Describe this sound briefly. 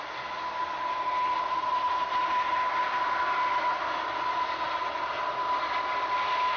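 Four Allison T56 turboprop engines of a Lockheed EP-3 Orion running as it taxis.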